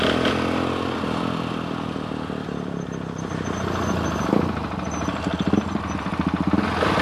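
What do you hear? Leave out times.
Supermoto motorcycle engine running while riding, its pitch rising and falling with the throttle, with wind rushing over the microphone.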